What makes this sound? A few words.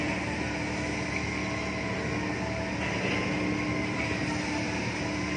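machinery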